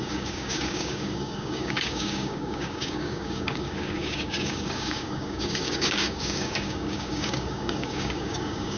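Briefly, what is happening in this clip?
Pages of an A6 Hobonichi notebook of thin Tomoe River paper being handled and flipped: scattered short rustles and light taps over a steady low hum.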